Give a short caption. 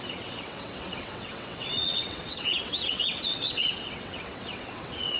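Small songbirds chirping and warbling over a steady hiss.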